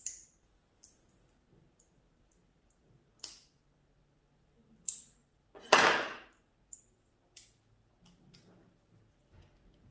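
Sparse small clicks and ticks of hands handling small objects, with one louder brief scuffing noise about five and a half seconds in.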